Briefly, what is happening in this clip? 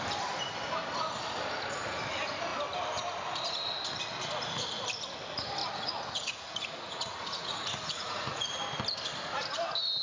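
Live basketball game in a large gym: crowd and players' voices chattering, a basketball dribbling on the hardwood floor, and a few short high sneaker squeaks.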